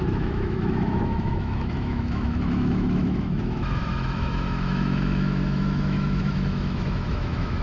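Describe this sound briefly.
Single-cylinder two-stroke engine of a 1988 MZ ETZ 250 motorcycle running under way.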